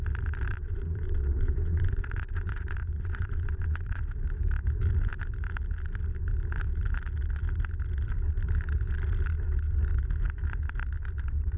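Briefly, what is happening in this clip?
A bicycle rolling along a snowy road, heard from a camera mounted on the bike: steady rumble and hiss of the tyres on the packed snow and road, wind on the microphone, and frequent small knocks and rattles over bumps.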